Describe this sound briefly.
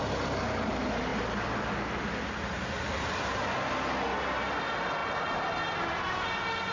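Convoy of tow trucks driving past, their diesel engines running.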